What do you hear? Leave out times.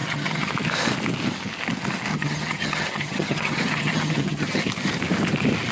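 Bicycle descending fast on a rough gravel track: tyres crunching over loose stones and the bike rattling with a dense, steady stream of small knocks, under a hiss of rolling and wind noise.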